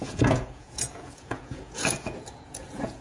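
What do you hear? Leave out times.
Metal parts of a buck saw, its tension rod, turnbuckle and wire hooks, being handled and fitted against a wooden frame arm on a wooden workbench: sharp clinks and knocks mixed with short stretches of scraping and rubbing.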